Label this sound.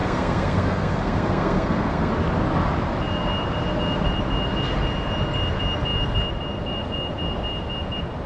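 traffic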